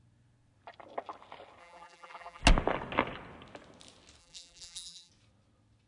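A run of sharp knocks and thumps, then one sudden loud bang about two and a half seconds in with a few more hits after it, and a brief bright clatter with ringing that dies away before the end.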